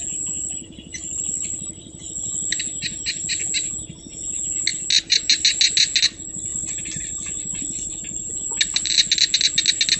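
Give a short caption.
Nestling birds in a grass nest giving rapid ticking chatter calls in three bursts.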